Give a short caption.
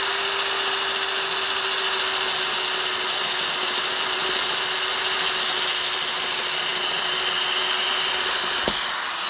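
Corded electric drill, used without hammer action, boring into a stucco wall.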